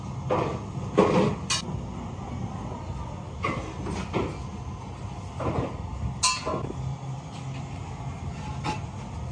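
Steady low rumble of factory machinery, with scattered knocks and clatters of ceramic toilets and kiln-car fittings being handled, the loudest about half a second in and again past the middle.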